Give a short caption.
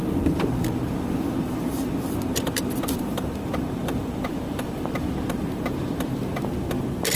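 Car running along a wet road, heard from inside the cabin.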